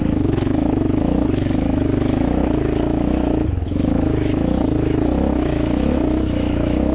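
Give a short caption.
Yamaha Raptor 700R ATV's single-cylinder four-stroke engine running under way, its pitch rising and falling with the throttle, with a few brief dips where the throttle is let off.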